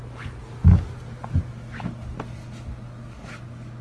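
Handling noise from a phone camera being moved: a soft thump about a second in, a smaller one after it, and a few light clicks and taps over a steady low hum.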